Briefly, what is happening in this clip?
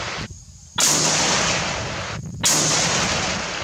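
Scoped rifle fired from the prone position, about ten loud shots in quick succession, each blast ringing out until the next.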